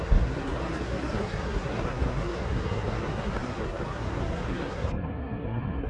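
Sea washing against a rocky shore, with wind on the microphone: a steady, even rushing noise, with one brief low thump less than half a second in.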